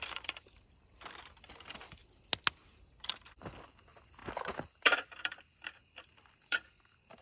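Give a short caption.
Dry driftwood sticks and kindling clicking and snapping in scattered sharp bursts as they are handled and stacked into a fire lay, over a steady high insect trill, like crickets.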